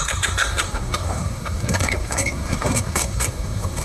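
A quick run of faint clicks and taps, about eight a second, thinning out to scattered ticks after the first second.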